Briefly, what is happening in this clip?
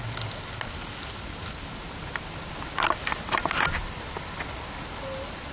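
HO scale model freight train running on a layout.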